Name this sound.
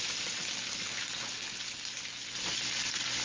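frying onions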